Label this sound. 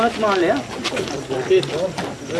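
voices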